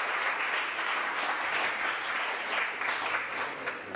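A crowd of guests applauding: dense, steady clapping that thins out near the end.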